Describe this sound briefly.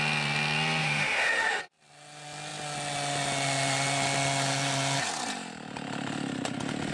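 Gasoline chainsaw run at full throttle through a small log.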